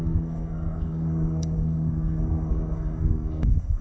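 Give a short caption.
Metal clinks as a frying pan is set on a Trangia alcohol stove and a metal pot gripper is handled.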